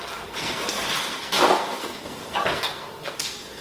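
Kitchen prep noises: a knife knocking on a cutting board as green beans and carrots are chopped, among several scraping and knocking handling sounds, the loudest about one and a half seconds in.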